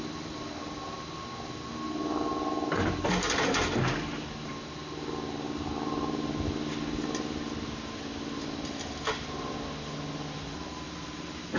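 An engine running steadily in the background. About three seconds in there is a loud cluster of knocks and clatter, and single sharp knocks come near the middle and near the end.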